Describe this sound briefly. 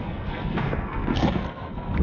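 Ocean whitewater rushing and splashing around a surfboard close to a GoPro, with irregular sharp splashes.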